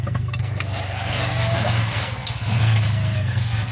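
A motor running with a steady low hum throughout, like a vehicle engine close by. A stretch of hiss rises over it about a second in and fades after a couple of seconds.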